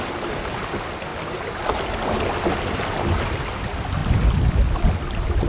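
Wind buffeting the microphone and water rushing past the hull of a small racing sailboat under way. The wind gusts grow louder about four seconds in.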